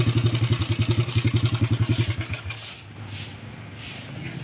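A small motorcycle engine running with an even, rapid putter. About two and a half seconds in, the beats slow and die away, leaving only faint background hiss.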